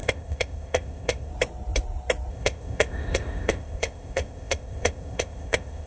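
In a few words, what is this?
ticking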